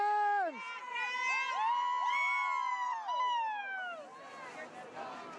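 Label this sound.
crowd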